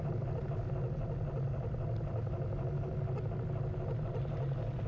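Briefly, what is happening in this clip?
Onewheel electric board rolling along city asphalt: a steady low rumble from the tyre and road, with the hub motor's whine drifting slowly in pitch as the speed changes.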